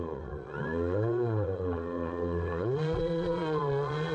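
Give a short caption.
DIY foam RC airboat's motor and air propeller running at varying throttle.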